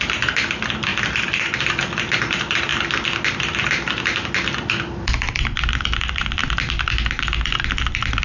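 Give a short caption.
Fast, continuous typing on an OTD 360C mechanical keyboard: vintage Cherry MX Clear tactile switches, lubed, on a top-mounted aluminum plate with no foam, under GMK keycaps.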